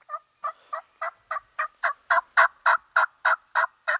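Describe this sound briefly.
Hen turkey calling.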